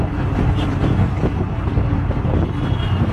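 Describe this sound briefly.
Auto-rickshaw engine running steadily while under way, with road and traffic noise heard from inside the open cab.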